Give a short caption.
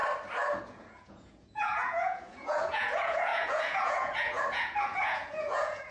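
Dog barking in a shelter kennel.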